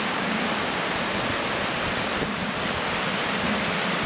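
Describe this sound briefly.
Small sea waves breaking and washing up over flat sand at the shoreline, a steady, even hiss of surf.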